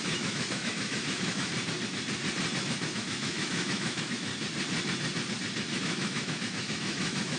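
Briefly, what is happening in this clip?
Covered grain hopper cars of a freight train rolling past, steel wheels on the rails making a steady rumble and clatter.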